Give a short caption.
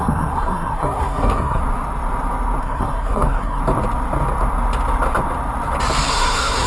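Steady low rumble inside the cabin of a stationary car, with scattered light clicks and knocks.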